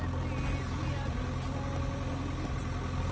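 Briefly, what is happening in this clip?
An engine idling steadily, a low even running sound with no change in speed.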